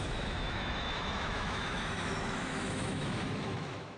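Small aircraft flying low, its engine running steadily, with a faint high whistle falling in pitch partway through.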